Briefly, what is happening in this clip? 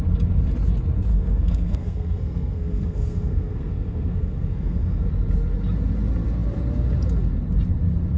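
A car driving on city roads, heard from inside the car: a steady low rumble of tyres and engine.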